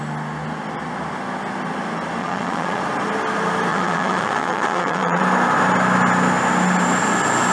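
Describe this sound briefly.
A First Great Western HST diesel train running past, its rumble swelling to a peak and easing off.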